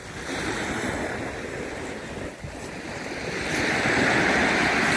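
Small waves breaking and washing up a shingle beach, growing louder in the last second or two.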